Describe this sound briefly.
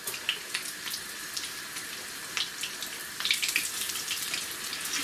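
Batter-coated green chilli pakoras deep-frying in hot oil in a wok: a steady, dense sizzle full of fine crackles.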